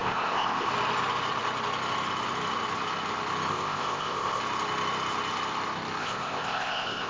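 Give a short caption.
Cordless angle grinder cutting steel.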